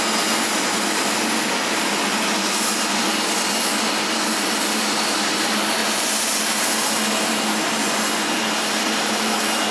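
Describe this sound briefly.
Jet airliner engines running: a steady rush of noise with several held tones.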